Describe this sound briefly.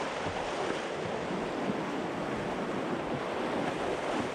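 Steady rushing of river whitewater around an open canoe running a rapid, with wind buffeting the microphone.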